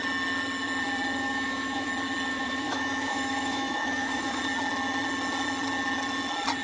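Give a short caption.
Silhouette Cameo cutting machine running a cut on a printed sheet on its mat: a steady motor whir whose tones stop and restart as the carriage and mat change direction, with a few sharp clicks.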